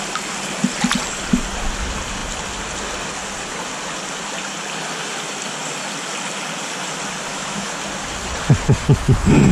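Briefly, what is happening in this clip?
Shallow stream flowing and trickling steadily.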